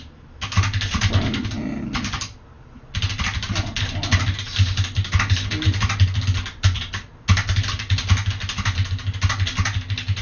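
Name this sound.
keyboard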